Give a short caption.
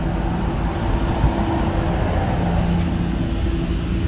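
Road traffic.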